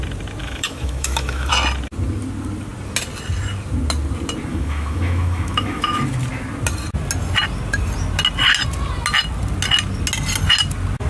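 Metal ladle scraping and tapping against a ceramic bowl and the rim of a stainless-steel stockpot as grains are scraped into the pot, with a quick run of sharp ringing clinks in the second half.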